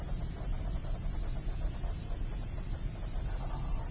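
Steady low road rumble inside a moving car's cabin: tyre and engine noise at driving speed.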